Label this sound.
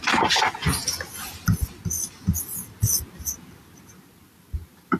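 handling noise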